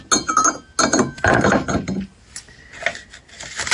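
Brass candle snuffer and candle holders clinking and tapping as they are handled: a handful of sharp metallic clicks, the loudest about one and a half seconds in, a few with a short ring.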